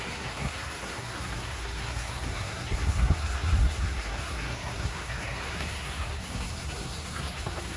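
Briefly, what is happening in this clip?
Backyard pond waterfall running, a steady trickling and splashing of water.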